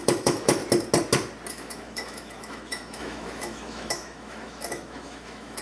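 A utensil clinking against a cup as a raw egg is beaten in it: a quick run of clinks for about the first second and a half, then scattered single clinks.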